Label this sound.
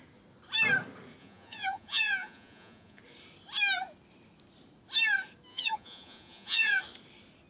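kitten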